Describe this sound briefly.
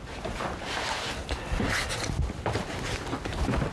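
Footsteps of a man walking behind a shop counter, with irregular rustling and light knocks from handling a paper sheet and records.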